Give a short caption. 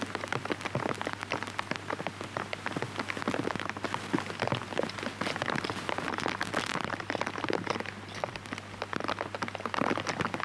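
Rain falling steadily, a dense irregular patter of drops ticking on water and wet surfaces.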